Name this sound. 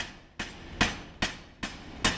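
power hammer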